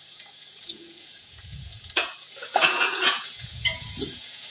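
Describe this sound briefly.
Sliced onions sizzling and crackling in hot cooking oil in a metal pot as they are stirred with a spatula, with scraping clicks and a few dull knocks.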